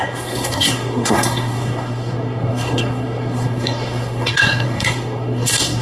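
Cutlery and dishes clinking now and then over a steady low room hum, which fades in at the start. There are a few sharp clinks, the loudest near the end.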